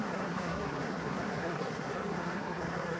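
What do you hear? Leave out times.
Steady low hum of a cargo ship's engines close by, under an even rushing noise.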